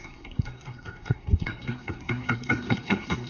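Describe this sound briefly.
Red silicone balloon whisk beating whipping cream by hand in a glass baking dish.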